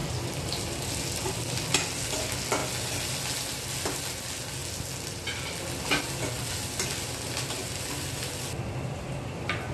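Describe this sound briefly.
Chopped spring onions sizzling and frying in hot oil in a kadhai.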